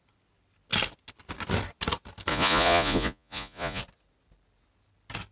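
Clear plastic blister packaging crinkling and crackling as it is pried apart by hand to free a small USB flash drive. The crackles come in a run starting about half a second in, loudest around the middle, with a few short ones near the end.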